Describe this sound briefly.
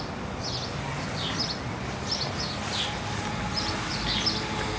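Small birds chirping over and over.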